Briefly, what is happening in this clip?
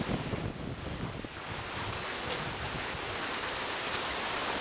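Wind blowing over the microphone: a steady rushing noise with an uneven low rumble.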